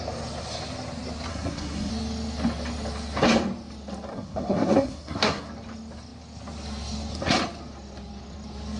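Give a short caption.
JCB tracked excavator's diesel engine running steadily under load as it digs into the hillside.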